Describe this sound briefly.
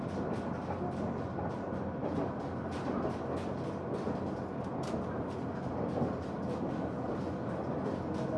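KiHa 100 diesel railcar running at speed, heard from inside the car: a steady rumble of engine and wheels on rail.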